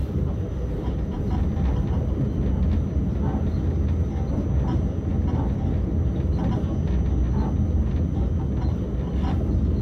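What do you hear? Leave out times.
Wiener Linien tram running along street track: a steady low rumble of wheels on rails, with scattered clicks and knocks and a faint high steady whine.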